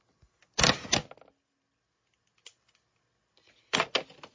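Handling noise: knocks and rubbing as toys and the recording device are moved about, one short bout about half a second in and a longer run of several knocks after about four seconds.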